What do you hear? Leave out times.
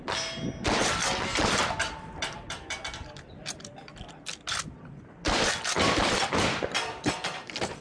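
Gunfire at steel targets, with the plates ringing with a clang after the hits.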